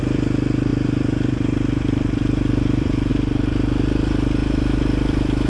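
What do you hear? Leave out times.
Yamaha Raptor 700 ATV's single-cylinder engine running steadily while under way.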